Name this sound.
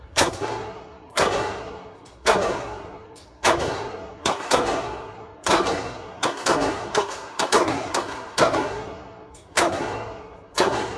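pistol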